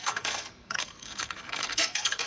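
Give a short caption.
Coins dropped one after another into a Coinco CC6100 coin changer, clattering through its acceptor as it is calibrated on new Malaysian 50-sen coins.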